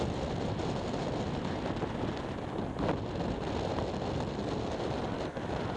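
Wind buffeting the microphone over the steady rumble of a distant Dash 8 Q400 turboprop on the runway, with one stronger gust about two and a half seconds in.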